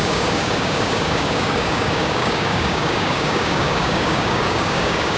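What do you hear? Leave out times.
Small waterfall pouring over boulders into a river: a steady rush of falling and splashing water.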